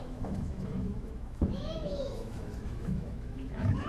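Low murmur of background voices in a hall, with a short high voice that rises and falls about two seconds in and a single click just before it.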